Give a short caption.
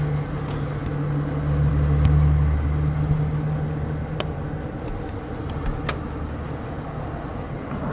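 A vehicle engine running steadily.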